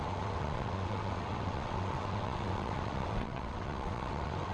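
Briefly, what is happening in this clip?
Jeep engine running as it climbs a mountain road, heard from the hood over steady tyre and road noise.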